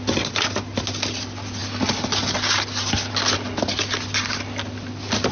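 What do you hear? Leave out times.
Card cut-outs and paper being handled and trimmed with a craft knife on a tabletop: faint, scattered rustles and scrapes, over a low steady hum.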